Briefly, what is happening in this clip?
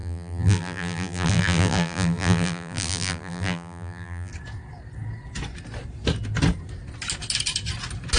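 Steel hand tools clicking, clinking and scraping against a Suzuki Hayabusa's aluminium cylinder head and valve gear as the valves are taken apart. The sound comes in irregular clusters of sharp metallic clicks with short quiet gaps between them.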